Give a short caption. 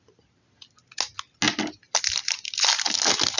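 A trading card pack's wrapper being torn open and crinkled by hand, in several uneven bursts with short quiet gaps between.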